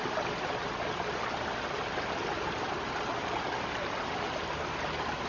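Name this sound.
creek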